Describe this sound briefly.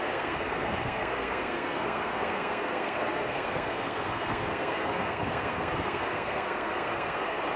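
Fire trucks' diesel engines running steadily as a turntable ladder truck drives up to the building, mixed with street traffic noise.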